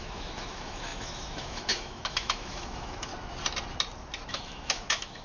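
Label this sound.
tool handling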